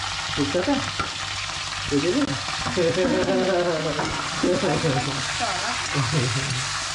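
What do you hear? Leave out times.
Steady crackling sizzle of food frying in a pan, with faint voices in the background.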